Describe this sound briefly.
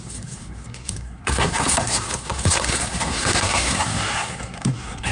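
Cardboard packaging being opened and handled: the box flaps and a cardboard insert scrape and slide, with irregular sharp clicks and knocks as the plastic automatic air freshener dispenser is lifted out and set down on the table.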